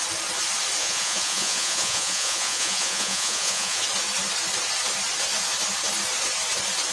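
Boneless chicken and spices sizzling in oil on a tawa: a steady hiss with light crackling.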